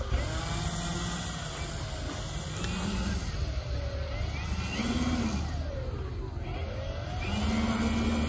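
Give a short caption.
The twin propellers and motors of a radio-controlled OV-10 Bronco scale model whir as it taxis, the pitch rising and falling several times with the throttle.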